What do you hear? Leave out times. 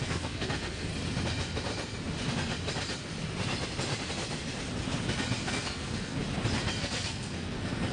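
A BNSF freight train of empty intermodal well cars passes close by, a steady loud rumble with a rapid clickety-clack of steel wheels on the rails.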